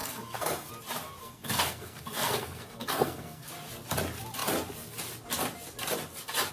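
Shovel scraping and slapping through wet lime-surkhi mortar on a floor as the batch is mixed, in repeated strokes about once or twice a second.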